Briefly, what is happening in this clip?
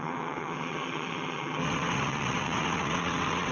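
Mahindra 275 DI tractor's three-cylinder diesel engine running with a loaded trolley in deep mud.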